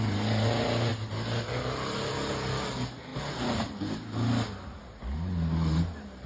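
Off-road 4x4's engine revving up and down under load on a rough jungle track, settling into a steadier low drone near the end.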